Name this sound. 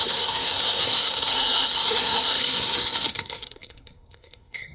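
blender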